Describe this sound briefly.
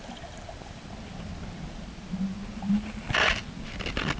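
Muffled underwater sound picked up through an action camera's waterproof housing: a faint low hum.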